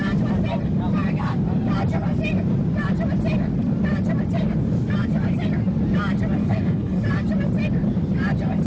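Airliner cabin noise in flight: a loud, steady low roar. Voices carry on over it throughout.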